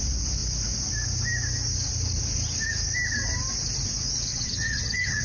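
Bulbuls at a nest with chicks chirping in three short groups about two seconds apart, over a steady high-pitched hiss.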